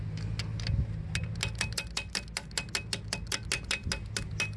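Hand socket ratchet clicking in a quick, even run, about five or six clicks a second, as it loosens a bolt on the hydraulic clutch oil-filter housing of a Yamaha SX420 stern drive; the clicking starts a little over half a second in, over a steady low hum.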